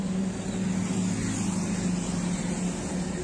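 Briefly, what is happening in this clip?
Steady engine, tyre and wind noise of a vehicle driving along a busy highway, heard from on board, with passing traffic.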